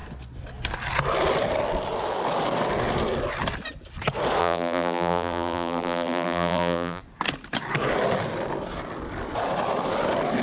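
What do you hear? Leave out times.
Skateboard wheels rolling over concrete ramps and flat ground, a loud steady rumble broken by several brief drops where the board leaves the surface.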